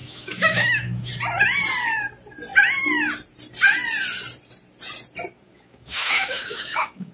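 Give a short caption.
Newborn tabby kitten mewing at a feeding bottle.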